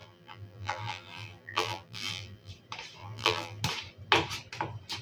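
A plastic spatula scraping crème fraîche out of a plastic tub into a ceramic bowl: a run of short, uneven scrapes and light knocks, several a second.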